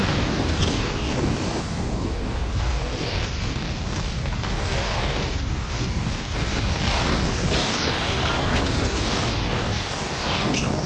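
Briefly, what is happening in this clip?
Wind buffeting the microphone of a camera worn under an open parachute during the descent: a loud, deep rumble that swells and dips irregularly.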